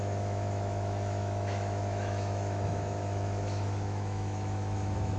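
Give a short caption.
Steady electrical hum of an aquarium's internal power filter pump.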